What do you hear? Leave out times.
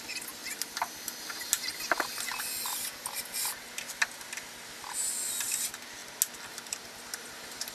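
Scattered small clicks, taps and rattles of hands working on the underside of a car's raised trunk lid, over a steady outdoor background hiss.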